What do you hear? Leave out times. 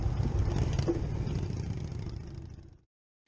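Motorcycle engine running with a rapid, pulsing low rumble.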